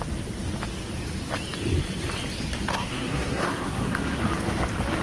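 Light footsteps on a gravel footpath, a few irregular soft taps, over a steady low outdoor rumble.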